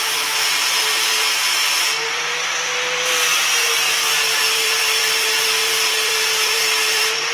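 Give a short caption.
Angle grinder running on the steel shell of a water-heater tank, grinding off the black paint down to bare metal. The grinding hiss drops out a few times as the disc comes off the metal, and the motor's pitch rises a little each time.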